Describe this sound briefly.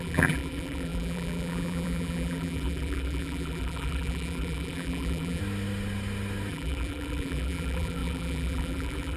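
Jump plane's propeller engines heard from inside the cabin.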